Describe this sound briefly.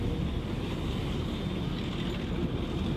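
Passenger carriages running on the rails: steady wheel and running-gear noise with frequent clicks from the wheels over rail joints.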